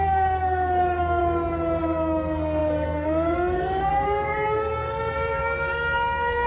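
Federal Signal Eclipse 8 and Model 2 fire sirens sounding an emergency call. The main siren tone slides down in pitch for about four seconds, then climbs back up, and a second, steadier siren tone joins about halfway through.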